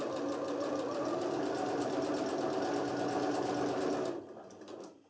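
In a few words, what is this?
sewing machine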